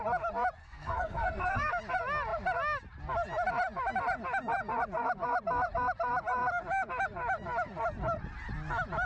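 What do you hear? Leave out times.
A large flock of snow geese calling overhead, a dense, continuous chorus of honks, with wind rumbling on the microphone.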